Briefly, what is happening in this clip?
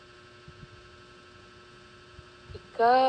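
Steady electrical mains hum picked up by the microphone.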